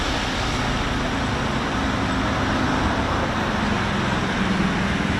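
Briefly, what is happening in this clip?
Street traffic: a car drives past.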